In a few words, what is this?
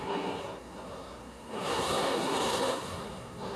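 breathing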